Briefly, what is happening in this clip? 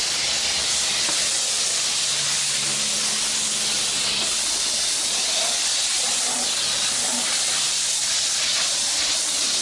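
A self-service car wash spray wand spraying the car at high pressure: a loud, steady hiss, with a low hum coming and going underneath.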